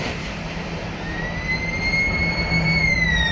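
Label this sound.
missile launch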